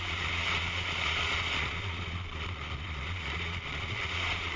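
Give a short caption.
Motorcycle running at steady highway speed, with wind rushing over the camera microphone and a steady low engine and road rumble underneath.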